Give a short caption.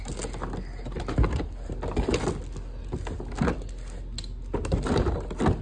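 Irregular light taps, knocks and plastic crinkling from party favour bags and their contents being handled and packed.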